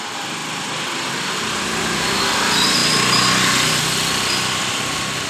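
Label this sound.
traffic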